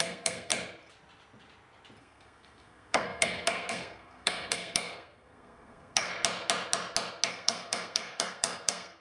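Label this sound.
hammer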